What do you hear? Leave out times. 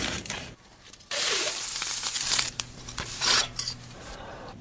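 Close-up food-preparation handling sounds in quick, edited succession: rustling, scraping and crunching, ending with a knife scraping across toasted bread.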